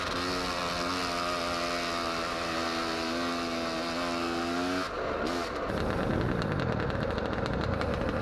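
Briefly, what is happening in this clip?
Off-road motorcycle engine heard on board while riding a dirt trail, its pitch rising and falling again and again with the throttle.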